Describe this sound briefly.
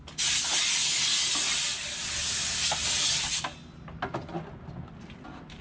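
Scattered metal clinks and knocks during work on a truck's hydraulic oil tank.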